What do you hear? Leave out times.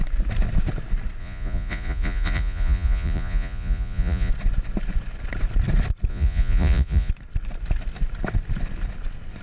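Mountain bike clattering and knocking irregularly as it rides fast over a rough dirt forest trail, over a steady low rumble.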